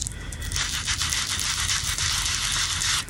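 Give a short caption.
Foam ink-blending dauber rubbed and dabbed over cardstock, laying on ink.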